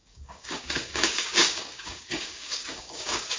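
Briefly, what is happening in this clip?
Plastic packing material rustling and crinkling as hands dig through a cardboard shipping box.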